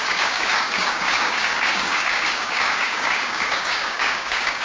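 Audience applauding, many people clapping steadily together.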